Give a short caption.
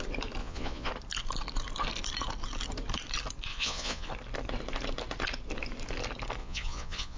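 Close-miked chewing of sea snail meat picked from the shell: wet mouth sounds full of small sharp clicks and crunches, going on without a break.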